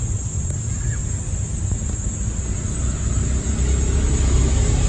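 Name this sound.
rumble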